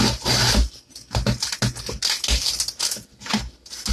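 Scissors slicing through packing tape on a cardboard box: a hissing cut lasting about a second at the start, then a string of short crackles and scrapes as the tape and cardboard flaps are worked open.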